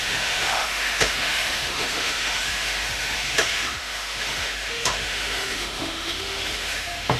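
Raw pork cubes sizzling in hot oil in a nonstick frying pan while a plastic spatula stirs and turns them, searing the meat for goulash. A few sharp clicks of the spatula against the pan stand out over the steady hiss.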